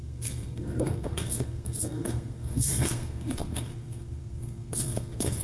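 Tarot cards being handled and shuffled by hand: faint, scattered rustles and soft taps, with one louder click about halfway through.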